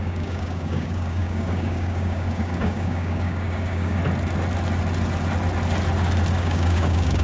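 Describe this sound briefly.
Tracked skid steer running at a distance, its engine a steady low drone.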